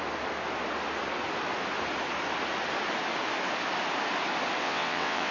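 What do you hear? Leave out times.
Fast, shallow river running over a wide stony bed: a steady rush of water.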